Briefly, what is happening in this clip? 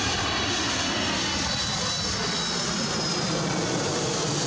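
Twin jet engines of a widebody airliner on landing approach passing low overhead, with gear down. The loud roar sweeps through the pass and a high engine whine drops in pitch as the plane goes over.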